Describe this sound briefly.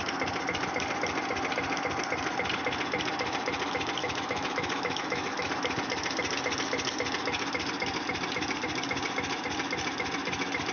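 Single-cylinder stationary diesel engine with twin flywheels running steadily under load, belt-driving a well water pump; its firing beats come fast and even.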